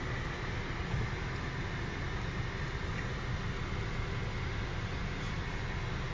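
Steady mechanical hum and rush of a Belanger Spinrite tunnel car wash's equipment running, heard from inside the car's cabin as the car is drawn in.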